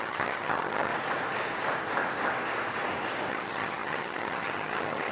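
Congregation applauding, a steady dense clapping without a break.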